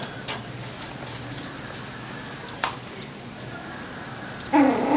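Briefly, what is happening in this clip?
Month-old dachshund puppies play-growling in short bursts as they wrestle.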